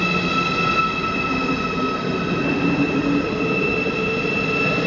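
ICE 4 high-speed electric train pulling out of a station and rolling past close by. It makes a steady high whine over the running noise, with a lower tone that climbs in pitch as it picks up speed.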